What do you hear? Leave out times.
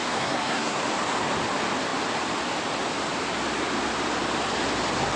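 The Lütschine, a mountain river swollen in flood, rushing loudly and steadily over its rapids.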